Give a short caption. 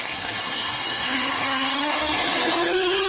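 Home-made RC trimaran's Roxxy 44-65-06 electric motor and 47 mm propeller whining at speed over a loud hiss of water and wind.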